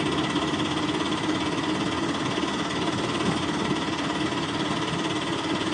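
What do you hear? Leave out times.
Vehicle engine running steadily at idle, with a pulsing, knocking character.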